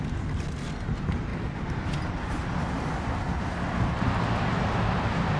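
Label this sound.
car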